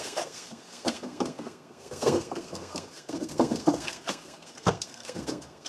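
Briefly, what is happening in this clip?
Unboxing noise: a boxed instrument in white foam end caps is drawn out of a cardboard box and set down, with foam and cardboard scraping and several sharp knocks.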